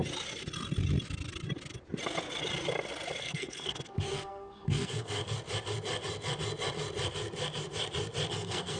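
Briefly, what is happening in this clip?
Hand wire brush scrubbing rust off an old iron axe head, a rasping scrape.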